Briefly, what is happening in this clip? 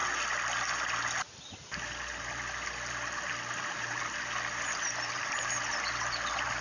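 Steady rushing hiss of a waterfall pouring into a pool.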